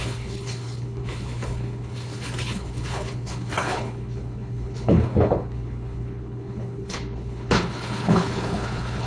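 Straw broom sweeping a hard floor in short strokes, followed by several sharp knocks and thumps, the loudest about halfway through, over a steady hum.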